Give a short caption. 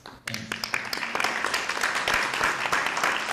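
Audience applauding.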